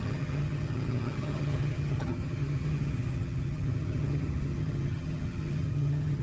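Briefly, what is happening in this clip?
Ingersoll Rand 7/20 towable diesel air compressors running at a steady speed, with a slow, even pulsing in their low drone.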